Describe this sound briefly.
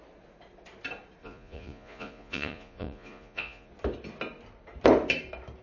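Kitchen handling sounds.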